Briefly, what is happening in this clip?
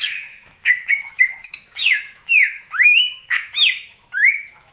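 Male green leafbird (cucak ijo) singing.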